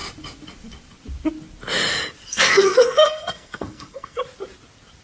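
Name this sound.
laughter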